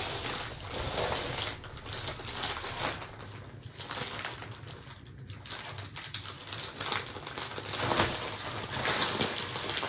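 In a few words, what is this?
mailer bag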